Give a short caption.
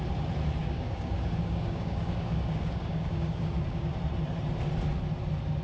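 Scania L94UB Wright Solar single-deck bus heard from inside the saloon: its five-cylinder diesel engine runs steadily under way, the engine note rising and falling a little as the bus speeds up and eases off.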